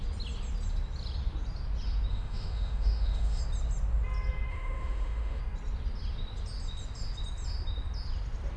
on a bench at nordufer, listening to city hum, distant sounds and a train passing-by on the bridge above
(SD702, DPA4060)